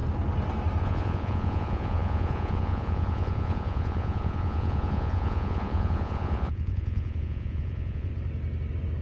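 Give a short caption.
Władimirec T-25 tractor's two-cylinder air-cooled diesel running steadily while working a plough.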